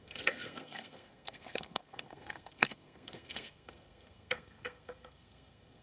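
Beaded wire pine branches being handled, the small glass beads knocking together in a run of light clicks and rustles that die away about five and a half seconds in.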